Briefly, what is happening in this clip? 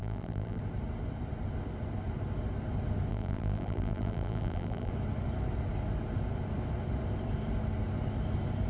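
Kubota KX040-4 mini excavator's diesel engine running steadily, heard from the operator's seat, as the hydraulics work the arm and bucket to scoop and dump soil.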